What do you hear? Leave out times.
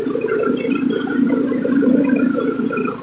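Senci 7.5 hp single-cylinder petrol engine on a belt-driven push mower, running as the mower is pushed through grass. It has a rough, burbling sound whose loudness swells and dips.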